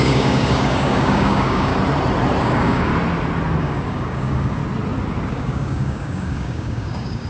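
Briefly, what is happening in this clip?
Street traffic with two cars passing close by.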